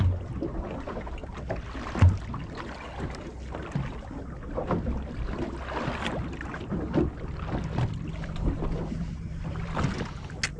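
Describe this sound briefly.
Water lapping against the hull of a small boat with wind on the microphone, and scattered knocks on the boat.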